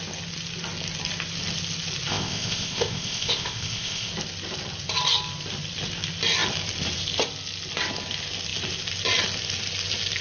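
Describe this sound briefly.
Slotted metal spatula scraping and clinking irregularly against a wok while sliced jengkol, chillies and dried anchovies are stir-fried, over a steady sizzle of frying.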